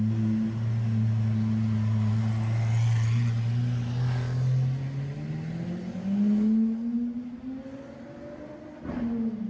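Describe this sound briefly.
Lamborghini Aventador SVJ's naturally aspirated V12 running at low speed, its pitch rising several times as it revs and accelerates, with a few abrupt changes in level and pitch.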